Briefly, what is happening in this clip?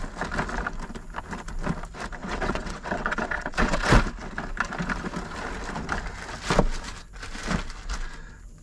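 Rummaging through a cooler: a plastic bag crinkling and rustling as things are shifted about.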